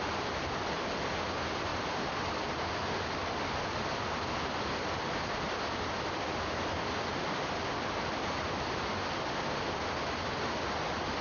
投68鄉道, 埔里鎮桃米里 - Sound of streams and insects
Stream, Sound of insects, Traffic Sound
Zoom H2n MS+XY